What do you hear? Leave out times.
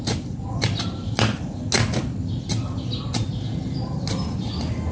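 Irregular sharp knocks and clicks of a small hand hoe striking stones in rocky garden soil, over steady low background noise, with birds chirping faintly.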